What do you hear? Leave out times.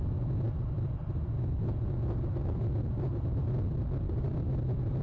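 A loud, steady low rumble that barely changes, with no clear bird calls standing out.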